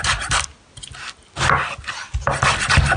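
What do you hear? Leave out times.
Knife slicing a tomato on a wooden chopping board, each cut ending in a tap on the board.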